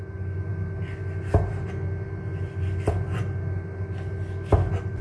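Japanese kitchen knife chopping vegetables and peppers on a cutting board, with a few separate knocks about a second and a half apart over a steady low hum.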